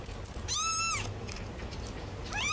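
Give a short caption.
Kitten meowing.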